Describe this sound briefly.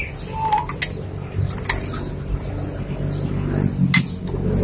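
Birds chirping repeatedly.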